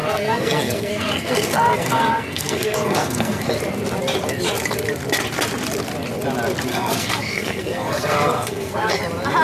Near a big lake, a group of Spanish tourists is drinking and screws around the water.
Gl. Kongevej, København, Denmark, 17 April 2019, 19:00